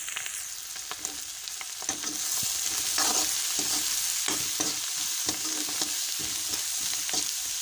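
Julienned carrot, radish, onion and green chilli sizzling in hot oil in a wok, stirred and scraped with a spatula, with frequent short clicks and scrapes of the utensil against the pan over a steady sizzle.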